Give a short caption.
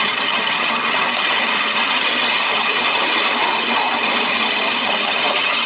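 Blow torch flame hissing steadily as it scorches a pile of popcorn kernels on aluminium foil.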